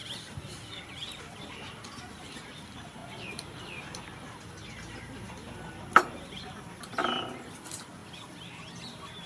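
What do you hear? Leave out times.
Hens clucking now and then, with soft handling and mouth noises from someone eating with their hands.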